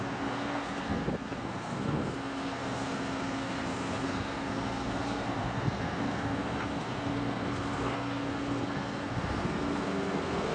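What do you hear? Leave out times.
Hydraulic excavator demolishing a brick building: its diesel engine runs steadily under load, with a few sharp knocks and crashes of masonry and debris as the bucket tears at the wall.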